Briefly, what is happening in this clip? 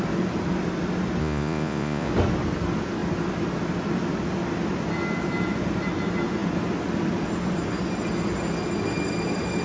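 TriMet MAX light-rail train in an underground station.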